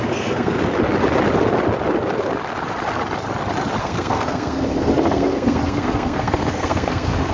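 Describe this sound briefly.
Motorcycle on the move.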